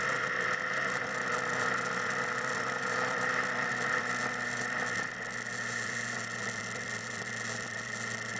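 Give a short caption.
Motorcycle engine running steadily.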